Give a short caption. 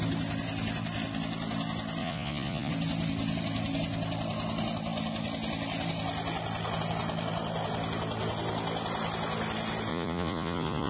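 Military helicopter engine and rotor running, a loud steady drone that holds unchanged throughout.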